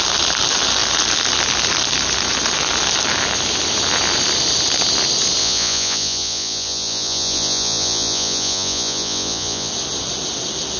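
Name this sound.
footsteps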